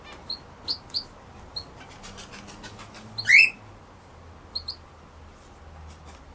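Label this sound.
hare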